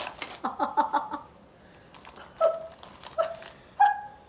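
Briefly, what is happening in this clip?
A dog barking: a quick run of short yaps.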